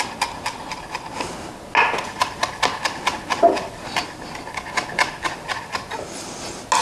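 Chef's knife finely chopping tarragon on a cutting board: quick, irregular taps of the blade on the board, a few a second, with one louder knock about one and a half seconds in and a brief rasp near the end.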